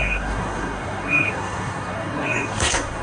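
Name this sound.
patient monitor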